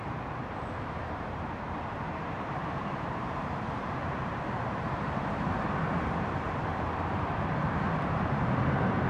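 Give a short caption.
Jet engine noise from a Boeing 737-700's two CFM56-7B turbofans at takeoff power.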